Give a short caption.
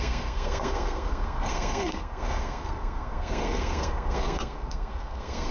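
Rustling and handling noises with a few light knocks.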